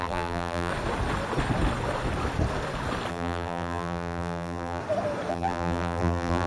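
Surf breaking and washing up over a flat sandy beach: a steady rush of foaming water.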